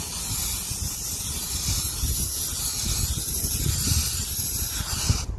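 Aerosol can of Meguiar's headlight clear coat spraying in one continuous hiss of about five seconds, cutting off sharply near the end: the first coat going onto a sanded headlight lens.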